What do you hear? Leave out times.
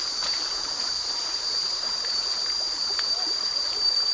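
Stream water flowing steadily.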